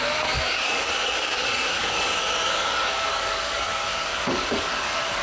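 Cuckoo PowerClone cordless stick vacuum switched on, its motor whine rising to speed, then running steadily as its brush nozzle dusts. There are a few light knocks, one about half a second in and two close together near the end.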